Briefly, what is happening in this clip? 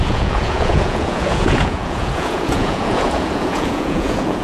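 Sea waves washing onto the shore, with wind buffeting the microphone.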